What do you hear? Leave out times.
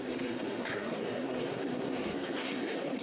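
Hand hammer striking a chisel into a glowing steel block on an anvil, slitting the eye of an axe head.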